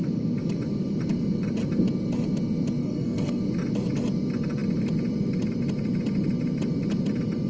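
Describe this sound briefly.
Floppy disk drive running: a steady low whir with faint, irregular small clicks scattered through it.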